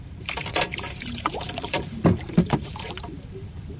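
Water splashing and trickling at the side of a small outrigger fishing boat, with a few sharp knocks and clicks in the middle, as a handline is worked and hauled in over the gunwale.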